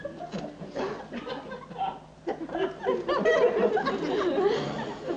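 Theatre audience laughing, a ripple that swells about two and a half seconds in.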